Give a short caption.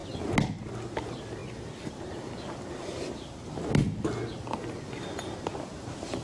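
A dull axe chopping into a plum tree stump.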